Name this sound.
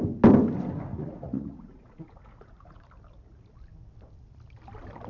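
canoe paddle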